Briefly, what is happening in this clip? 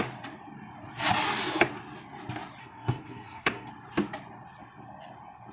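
Cardboard shipping box handled by hand: flaps pulled open and folded back.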